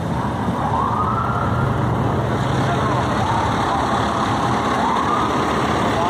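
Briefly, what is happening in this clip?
Steady low hum of idling vehicle engines, fire trucks among them, with scattered voices of people talking in the background.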